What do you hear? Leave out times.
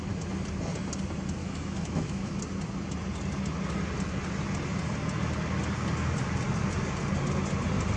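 Heavy truck's diesel engine running steadily under way, heard from inside the cab.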